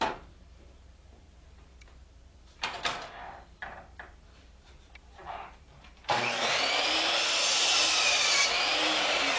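A pine board knocks and slides on the saw table as it is set in place. About two-thirds of the way in, a Skilsaw sliding miter saw's motor starts with a loud whine and its blade cuts through the board.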